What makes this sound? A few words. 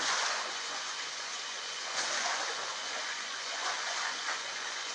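splashing water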